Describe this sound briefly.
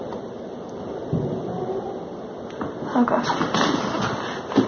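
Handling noise from a phone camera being moved and repositioned.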